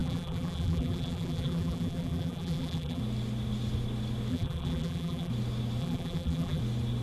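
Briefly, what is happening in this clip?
Steady low electrical hum with a faint high whine above it, unchanging throughout, and a few faint soft ticks.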